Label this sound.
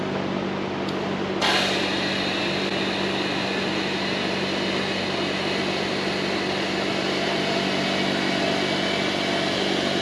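aerial lift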